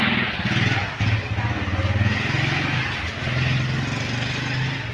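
An engine running steadily, its pitch stepping up and down every second or so.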